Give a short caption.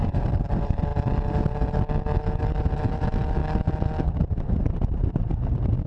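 Datsun Fairlady roadster's four-cylinder engine running on the road, heard from the open cockpit over heavy wind and road rumble.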